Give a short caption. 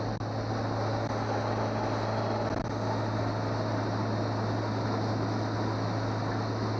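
Small motorboat's outboard motor running steadily under way, with water and wind noise.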